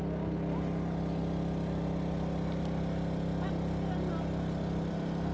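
Small portable inverter generator running at a steady speed, its engine holding one even pitch.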